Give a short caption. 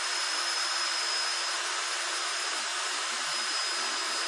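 Bosch electric drill running steadily with a high whine as it drills screw holes into the side of a wooden board.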